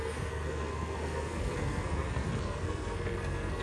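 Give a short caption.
Shantui DH17B2 crawler bulldozer working.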